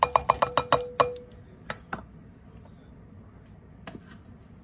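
A measuring cup knocked rapidly against the rim of a glass mixing bowl to shake out oats: about eight quick ringing taps in the first second, the bowl ringing, then two softer knocks about two seconds in.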